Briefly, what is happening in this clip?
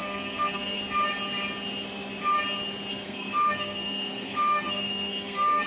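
Haas EC-400 horizontal machining center cutting metal: a steady machine whine and hum.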